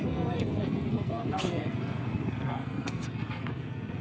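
Motorcycle engine running steadily under way on a rough dirt road, with faint voices talking over it.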